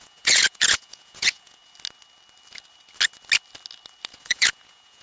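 Short metallic clicks and scrapes of a small chainsaw carburetor being handled and taken apart by hand, about seven sharp sounds spread out, the loudest pair about half a second to half a second in.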